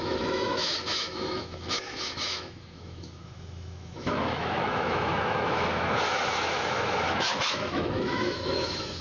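Oxy-fuel torch flame running against a rusted exhaust pipe, heating the seized inner pipe stub red-hot so it can be removed. The sound is uneven for the first few seconds, then becomes a loud, steady roar from about four seconds in.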